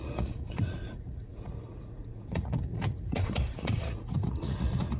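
Phillips screwdriver driving two screws back into a car's interior trim, heard as light, irregular clicks and ticks that come thicker in the second half.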